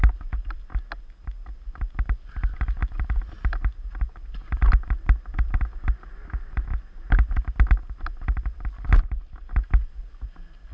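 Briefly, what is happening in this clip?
Mountain bike jolting over a rocky, rooty forest singletrack, heard through a bike-mounted GoPro Hero 3: a constant run of irregular knocks and rattles over a deep rumble.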